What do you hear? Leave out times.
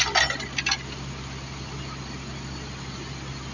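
Bobcat 331 mini excavator's diesel engine running steadily, with two spells of sharp clinks and cracks as its hydraulic rock hammer works against a concrete slab.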